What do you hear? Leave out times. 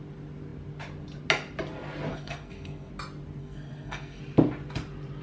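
Knife and fork clinking and scraping against china plates as raw beef is cut into cubes and moved between plates.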